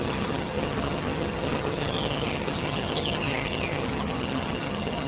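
Honeybees buzzing steadily around an open hive as a frame is lifted out and inspected.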